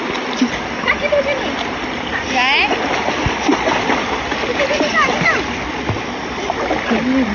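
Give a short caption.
Splashing and sloshing of people moving in a shallow river over a steady rush of running water.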